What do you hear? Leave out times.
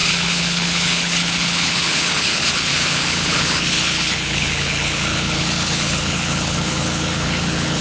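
Hot-water extraction carpet-cleaning machine running: a steady hum of the vacuum with a rushing hiss of air and water through the stainless steel wand as it is drawn across the carpet in strokes.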